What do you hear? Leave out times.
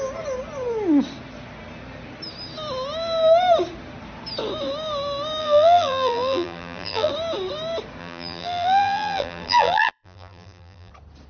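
Boxer dog howling and whining in a series of long calls that rise and fall in pitch.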